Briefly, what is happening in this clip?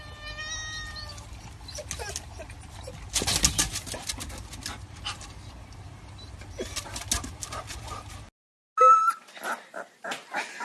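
A young puppy howling: a few short yelps.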